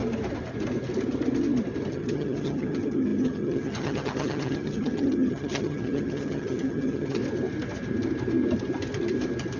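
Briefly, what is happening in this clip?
A flock of caged domestic pigeons cooing continuously, many low warbling coos overlapping.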